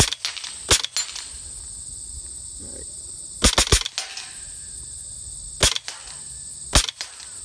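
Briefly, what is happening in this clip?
LCS SK-19 PCP air rifle firing single shots and short bursts: about a dozen sharp cracks at uneven spacing.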